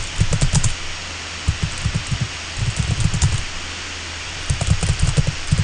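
Computer keyboard typing in several short bursts of keystrokes with pauses between.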